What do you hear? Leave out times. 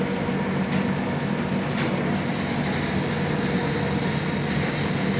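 Laser cutting machine running while cutting leather.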